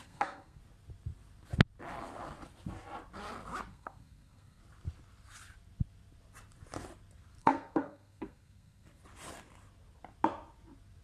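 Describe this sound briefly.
Zippers and nylon fabric of a tactical shoulder bag being handled: short zipping and scraping rustles at irregular intervals as pockets are opened.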